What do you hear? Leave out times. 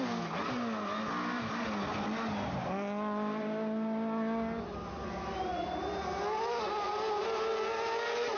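Rally hillclimb cars driven hard through bends, one after another. The engines rev up repeatedly, and the pitch drops sharply at each gear change or lift. Light tyre squeal can be heard.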